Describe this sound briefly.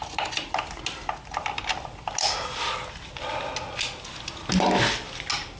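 Hand socket ratchet with an extension clicking in quick runs as a sprocket cover bolt is loosened and backed out.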